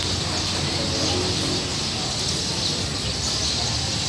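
Steady open-air background noise with small birds chirping now and then and a faint murmur of voices.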